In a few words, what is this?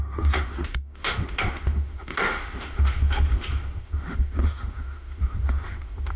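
paintball marker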